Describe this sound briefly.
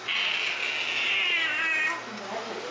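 Newborn baby crying: two long, high, wavering cries.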